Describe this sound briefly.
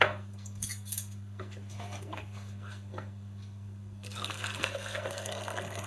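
Hot water poured from an electric kettle into a plastic measuring jug of vegetable bouillon.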